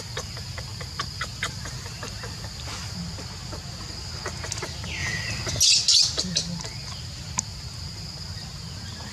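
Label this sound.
animal calls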